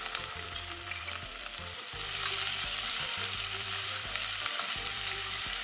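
Sliced onion and a whole red chili sizzling steadily in hot oil in a stainless steel saucepan, stirred with a metal spoon. The sizzle grows louder about one and a half seconds in.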